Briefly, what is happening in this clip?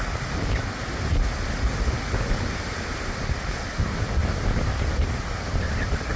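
Muddy flash-flood water pouring over a rocky ledge as a waterfall.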